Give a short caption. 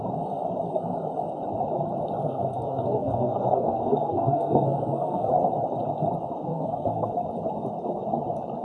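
Muffled, steady underwater water noise picked up through the camera's waterproof housing, with small swells in level but no distinct events.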